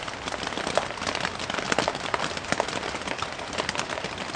Soundscapes > Other
Rain under Roof Plastic Sheet ZoomF3 RodeNTG5 32bitFloat 250423 003 Tr2
Rain drops on a plastic foil. Recorded in the city. Zoom F3 Rode NTG5
plastic, weather